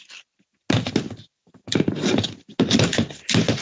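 Handling noise from a glued placemat-and-foam hat being picked up and held, close to the microphone. About a second in, a series of dull knocks and rubbing begins, in four short clusters.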